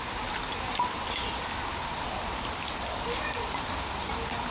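Chopsticks clicking faintly against a bowl as someone eats from it: a few short, sharp clicks, scattered and quiet.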